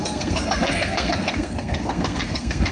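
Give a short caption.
Alco WDG-3A diesel locomotive working as it pulls a freight train away: a steady low engine rumble with wagon rattle.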